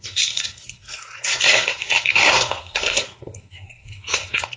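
Baseball trading cards being handled close to the microphone: a run of short rustles and scrapes, loudest around the middle.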